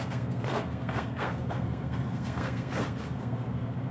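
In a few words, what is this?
bandage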